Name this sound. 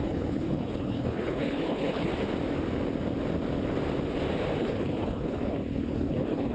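motorcycle engine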